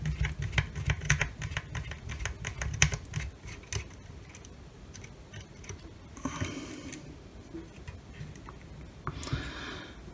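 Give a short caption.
Small rapid clicks and ticks of a screwdriver working small screws out of a circuit board in a plastic meter housing.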